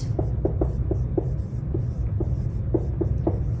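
Dry-erase marker writing on a whiteboard: a quick series of short squeaks and scratchy strokes as letters are written.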